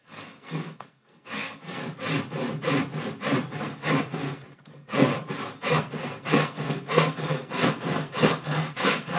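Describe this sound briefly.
Handsaw cutting through a wooden board held in a bench vise.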